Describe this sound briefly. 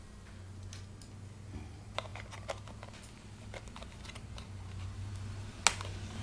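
Irregular light clicks and taps from small objects being handled at close range, over a low steady hum.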